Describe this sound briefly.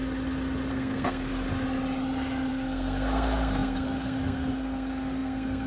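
Mahindra Scorpio N SUV's engine running at low revs with a steady hum as it crawls through a muddy rut, swelling a few times as it is given more throttle, with short deep rumbles near the swells.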